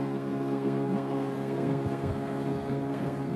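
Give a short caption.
Motorboat engine running at a steady speed, with the hiss of water and wind around the hull.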